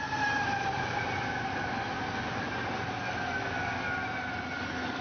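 A BNSF diesel-led freight train rolling past close by: a steady low rumble of engines and wheels with a high whine that slowly drops in pitch.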